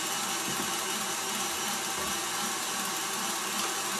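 Electric stand mixer running steadily with its beater turning in the batter, giving an even motor hum.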